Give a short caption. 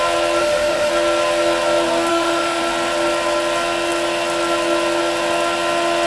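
Small 12-volt electric water pump running, with several steady whining tones over the hiss of water spraying from a cone spray nozzle.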